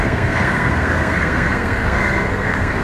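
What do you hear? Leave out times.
Steady outdoor ambience dominated by a continuous high-pitched drone.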